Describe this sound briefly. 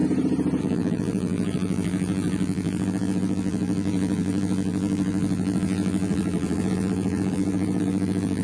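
Honda CBR150R's single-cylinder engine idling steadily through an aftermarket slip-on exhaust.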